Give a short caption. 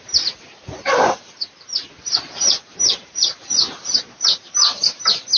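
Junglefowl in a poultry pen.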